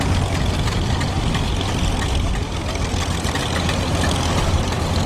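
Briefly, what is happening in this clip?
Vintage farm tractor engines running throttled down at low revs as the tractors creep along in low gear, a steady low-pitched rumble.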